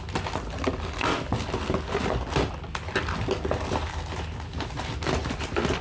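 Plastic packaging and cardboard crinkling and rustling as packages glued inside a kit box are pulled loose, with a sharp crack about a second in and a few lighter clicks and snaps.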